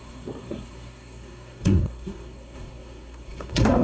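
A sharp knock about two seconds in, then a louder thud near the end as a hinged interior door is pushed shut.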